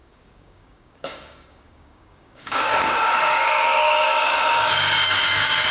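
AYEN DB 1000 multi-spindle dowel boring machine: a sharp knock with a short hiss about half a second in, then the spindle motor starts suddenly and runs with a steady whine. Near the end the sound grows louder and hissier for about a second.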